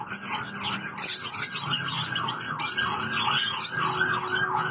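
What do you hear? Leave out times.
Masked lovebirds chattering with fast, shrill chirps.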